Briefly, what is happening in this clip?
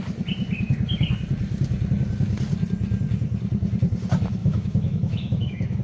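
Small motorcycle engine running.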